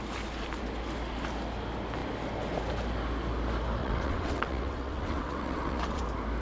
Via Maestra, Rorà TO, Italia - Rorà Soundwalk-220625
Duration: 39'45"
As the binaural recording is suggested headphones listening.
Both paths are associated with synchronized GPS track recorded in the (kmz, kml, gpx) files downloadable here: